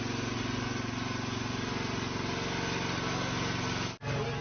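A small engine running steadily at an even pitch. The sound drops out briefly about four seconds in.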